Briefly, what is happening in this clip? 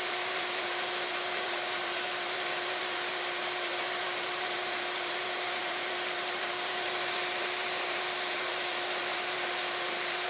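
Electric power scraper running steadily, a continuous whir with a constant hum, as its reciprocating blade scrapes down the blued high spots on a lathe compound slide during rough scraping-in.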